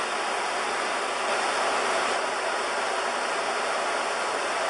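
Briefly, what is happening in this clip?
Steady rushing cabin noise on the flight deck of an Airbus A300-600R in cruise at flight level 330: the even roar of air streaming past the cockpit together with the ventilation, unchanging throughout.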